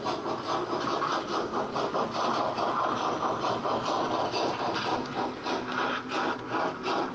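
Model steam locomotive DCC sound decoder playing a steady, even beat of exhaust chuffs through the model's small speaker, from a Hornby LNER W1 'Hush Hush' running under load.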